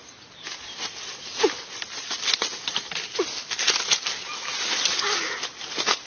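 Mango tree leaves rustling and twigs cracking as branches are grabbed and pulled, starting about half a second in, with a few short creaks.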